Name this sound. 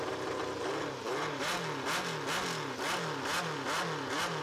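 race car engine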